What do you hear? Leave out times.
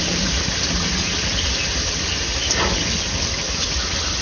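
Marinated pork slices sizzling steadily in a steel wok in their own juices, over a steady low rumble. Metal tongs stir the meat.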